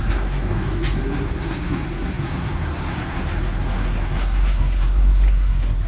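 BMW E93's engine running as the car reverses slowly out of a garage, heard from inside the cabin; the low rumble swells for a moment about three and a half to four and a half seconds in.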